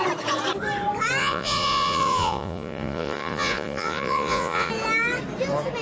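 A young child's high-pitched voice calling out in two long, drawn-out cries whose pitch bends and falls, over other voices in the room.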